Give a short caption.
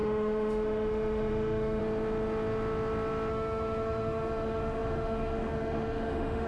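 In-car sound of a 2009 Renault Clio Cup race car's four-cylinder engine at high revs.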